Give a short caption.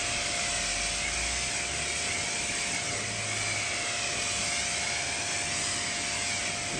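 Pressure washer rinsing a car.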